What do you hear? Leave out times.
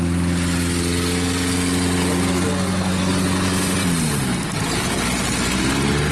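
Farm diesel engines running steadily.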